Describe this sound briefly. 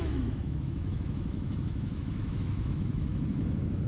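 A column of many motorcycles riding together, their engines making a dense, steady rumble.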